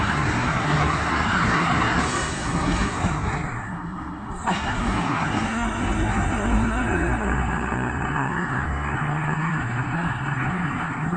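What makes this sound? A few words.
truck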